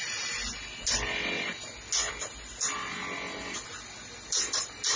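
Snap Circuits plastic parts with metal snaps clicking as they are pressed onto the base grid: about seven sharp, irregular clicks, after a short hiss in the first second.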